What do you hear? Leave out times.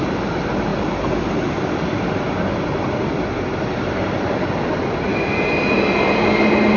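Coupled Stadler FLIRT electric multiple units passing on the track.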